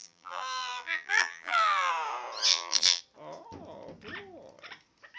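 Double yellow-headed Amazon parrot calling loudly while displaying: a run of calls, one long call falling in pitch about one and a half seconds in, then lower calls.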